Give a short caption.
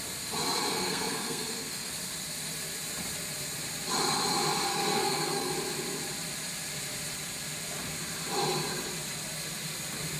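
GWR 5700 class pannier tank steam locomotive hissing steam. The hiss swells a few times.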